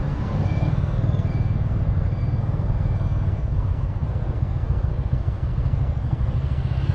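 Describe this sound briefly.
Steady low rumble of wind and road noise from riding along a town street among traffic.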